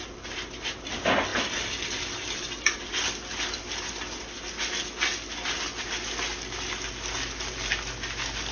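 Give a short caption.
Shredded bar soap pattering and crackling as it is tipped and scraped off a paper plate into a pot of boiling water.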